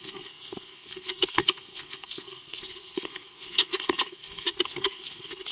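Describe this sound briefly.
Hiker's boots stepping along a snowy mountain trail.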